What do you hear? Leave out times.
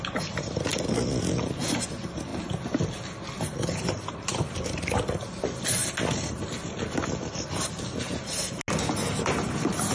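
French bulldog puppies eating from plastic bowls: irregular small clicks and crunches of kibble and bowl, with the dogs' breathing.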